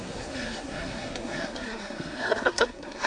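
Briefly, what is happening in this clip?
Mountain bike rolling fast down a dirt jump trail: a steady rush of wind on the handlebar-mounted camera's microphone over tyre rumble and small rattles and knocks from the bike.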